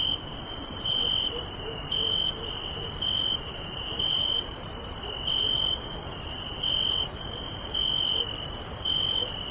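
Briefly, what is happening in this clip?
Night insect chorus.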